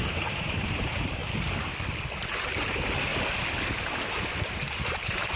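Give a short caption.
Wind buffeting the microphone and lake waves lapping against shoreline rocks.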